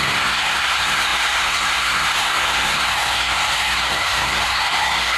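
Electric split-end hair trimmer (a 'corte bordado' machine) switched on and whirring steadily as it is drawn along a strand of hair, trimming off split ends.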